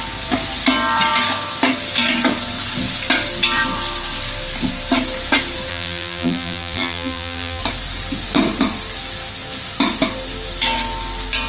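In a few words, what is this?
frying onions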